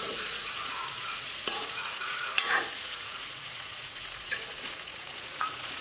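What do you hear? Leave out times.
Chicken gizzards, liver and chopped onion sizzling in a hot wok, with the scrape and clink of a steel spoon stirring them.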